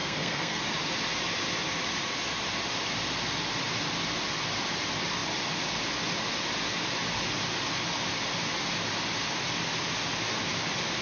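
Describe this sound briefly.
Steady, even noise of sock-knitting machinery running on a factory floor, with no clear rhythm or knocks.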